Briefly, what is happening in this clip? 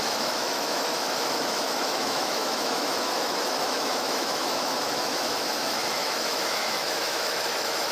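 A 2005 Mazda 6's 3.0-litre V6 engine idling steadily.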